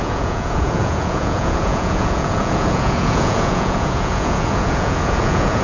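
Wind buffeting the helmet-mounted microphone of a sport motorcycle on a highway at about 60–70 km/h, a steady loud rumble with the bike's engine running beneath it.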